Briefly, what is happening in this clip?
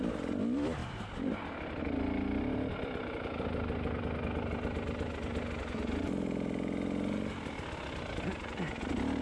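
A KTM 300 EXC two-stroke single-cylinder enduro motorcycle engine, revving up and down repeatedly as the bike is ridden slowly along a twisty forest trail. There are a few brief drops in engine note between bursts of throttle.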